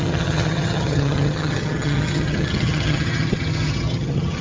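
Boeing Stearman biplane flying overhead, its radial engine and propeller running steadily with a slight fall in pitch.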